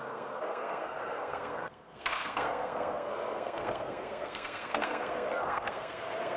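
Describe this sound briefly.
Skateboard wheels rolling on the smooth concrete floor of a parking garage, a steady rolling noise broken by a few sharp clacks of the board hitting the ground.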